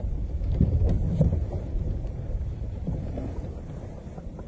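Low rumbling wind buffeting on the camera's microphone, fading toward the end.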